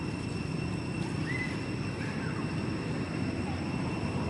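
Steady low outdoor rumble with a thin, steady high-pitched hum over it, and two faint short chirps about one and a half and two and a half seconds in.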